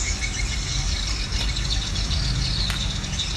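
Outdoor background: a steady, high-pitched insect drone over a low rumble.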